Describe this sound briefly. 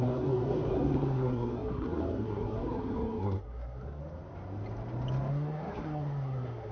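Honda S2000's F22 four-cylinder engine heard from inside the cabin as the car drives: the engine note climbs and falls several times as it pulls away and shifts through the manual gearbox.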